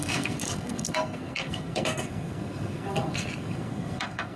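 Sparse light clicks and taps of small plastic toy figures and a toy plate being handled, like tiny dishes clinking.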